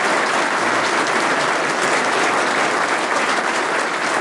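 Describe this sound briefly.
A large audience applauding steadily: a standing ovation of many hands clapping at once.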